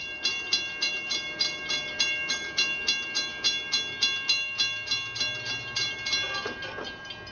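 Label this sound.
train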